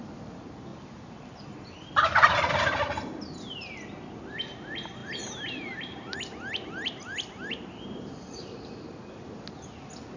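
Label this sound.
wild turkey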